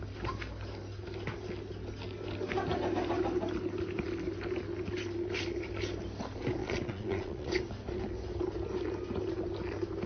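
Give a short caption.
A calf sucking and slurping milk from a plastic feeding bottle's rubber teat, with quick wet smacks throughout, over a steady low hum.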